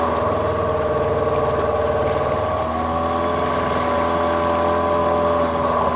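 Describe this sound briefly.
Trailer sailer's outboard motor running steadily under way.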